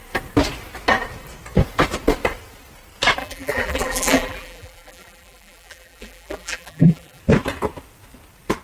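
Scattered light clicks and knocks of bike parts and tools being handled, with about a second of rustling a little past three seconds in and two louder knocks about seven seconds in.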